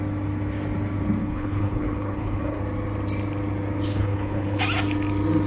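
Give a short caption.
A steady low electrical hum.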